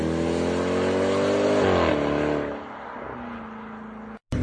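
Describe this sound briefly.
Land Rover Defender V8 through a Quicksilver valved exhaust with the valves open.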